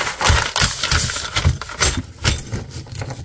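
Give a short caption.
Brown paper rustling as it is handled and laid out, with small metal parts (aluminium channel pieces and threaded rods) clinking as they are picked up and set down. A long stretch of rustling comes first.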